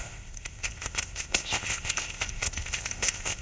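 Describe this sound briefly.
Irregular light crackling and tapping as a fish is shaken out of a woven bamboo fish trap onto a banana leaf in a basket, the wicker, the leaf and the fish rustling against each other.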